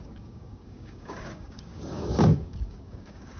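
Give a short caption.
Three loud thumps from things being handled and set down.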